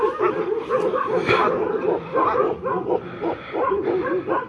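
Many shelter dogs barking and yipping together in a dense, overlapping jumble.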